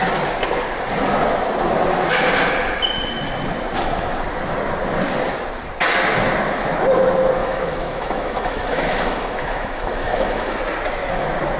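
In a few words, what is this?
skateboard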